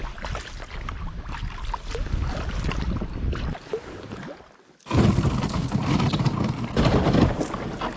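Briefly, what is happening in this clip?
A loaded sea kayak being paddled on calm water: paddle strokes and water sounds, with wind on the microphone at times.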